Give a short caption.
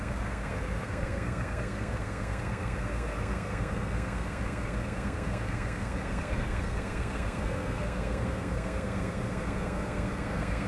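Antique farm tractor engines running steadily while pulling plows.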